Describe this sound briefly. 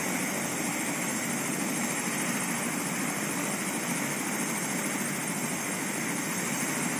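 Eurocopter AS350 helicopter running on the ground, its turbine engine whining steadily with the main rotor turning.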